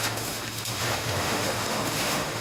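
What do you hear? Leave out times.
Wet rubber inner tube being pulled and dragged out of a forklift tire: rubbing and scraping, with a couple of sharp knocks, over a steady low hum.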